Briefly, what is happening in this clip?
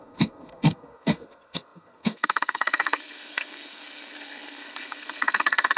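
Palette knife spreading thick paint across paper.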